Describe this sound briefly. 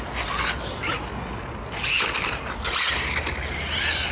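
Small electric toy RC car driving on concrete: its motor and tyres come and go in louder spells as it speeds up and slows, over a steady low rumble.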